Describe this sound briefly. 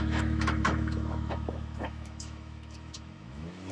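Can-Am Maverick X3 side-by-side engine running steadily at low revs.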